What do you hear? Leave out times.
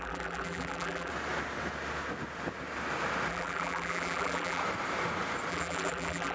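A car driving along a winding road, heard from inside the moving car: steady tyre, wind and engine noise.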